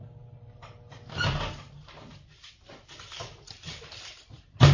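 A microwave oven running with a low, steady hum that stops about a second in. A clunk follows, then scattered rustling and a loud sharp knock near the end.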